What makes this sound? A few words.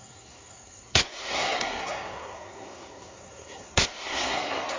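pistol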